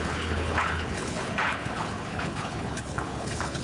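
Banana roti sizzling steadily as it fries on a flat steel griddle, with two scrapes of a metal spatula against the griddle in the first two seconds.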